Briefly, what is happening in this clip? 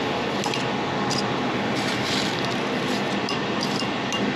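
Metal kitchen tongs clicking against a ceramic bowl and scraping through panko breadcrumbs while a fish fillet is coated: scattered sharp clicks and a few soft gritty swishes over a steady background hiss.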